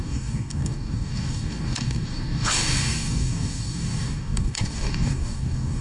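A fishing cast: a swish and the reel's line paying out in a whirr that falls quickly in pitch, with sharp clicks of the tackle before and after, over a steady low rumble of wind.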